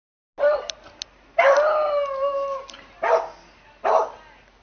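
Dog barking at a fence: a sharp bark, a long drawn-out bay held for over a second, then two more short barks.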